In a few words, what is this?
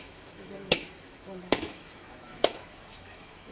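cricket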